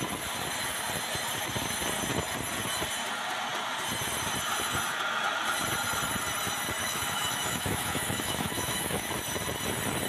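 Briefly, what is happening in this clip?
Sawmill band saw running and cutting lengthwise through a large, very hard, dry bengkirai (yellow balau) timber: a steady high-pitched whine over dense grinding noise that keeps on without a break.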